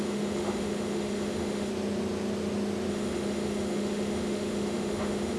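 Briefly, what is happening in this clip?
A steady electrical hum, with a few faint light clicks of a metal spoon against the metal filter basket of a stovetop espresso maker as ground coffee is spooned in.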